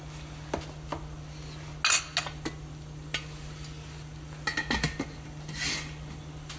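Wooden spoon knocking against a stainless steel stockpot of collard greens, with a sharp clank about two seconds in. Then the metal lid is set on the pot with a clatter around five seconds in, over a steady low hum.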